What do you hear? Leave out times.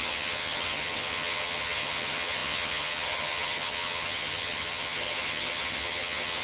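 Band sawmill cutting lengthwise through a heavy, very hard acacia log: a steady, loud machine noise over a low hum.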